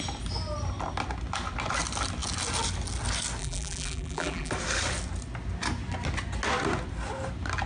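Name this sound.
plastic wrap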